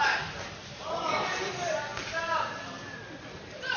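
Raised voices shouting at ringside during a boxing bout, in several short calls over a steady background of crowd noise.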